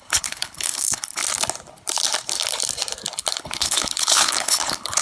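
A Topps baseball card pack's wrapper being torn open and crinkled by hand: scattered crackles at first, then a dense run of tearing and crinkling from about one and a half seconds in.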